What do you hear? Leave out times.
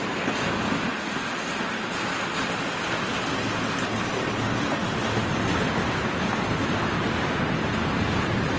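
Freight train of tank cars and covered hopper cars rolling past.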